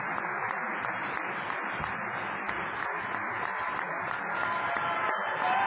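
Large convention crowd applauding and cheering steadily, with single sharp claps standing out, and a few voices calling out over it near the end.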